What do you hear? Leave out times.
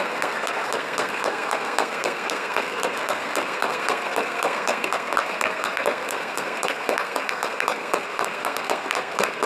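Audience applauding: a dense patter of many hands.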